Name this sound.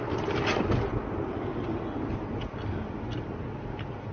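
car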